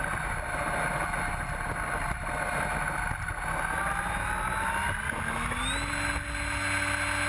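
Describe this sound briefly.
Onboard sound of a radio-controlled T-28 Trojan model plane's motor and propeller running steadily, with a rough rumble of wheels on asphalt during the takeoff roll.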